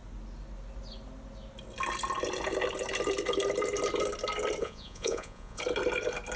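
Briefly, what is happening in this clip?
10% hydrochloric acid poured from a plastic bottle into a tall glass graduated cylinder.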